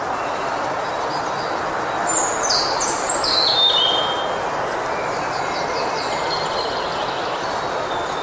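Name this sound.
songbird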